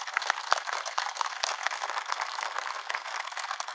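Audience applauding, many hands clapping at once.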